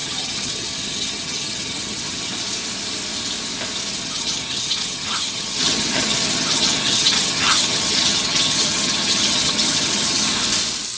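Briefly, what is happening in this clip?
Kitchen sink faucet running.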